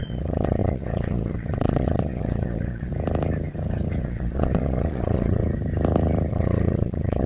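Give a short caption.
Maine Coon cat purring steadily up close.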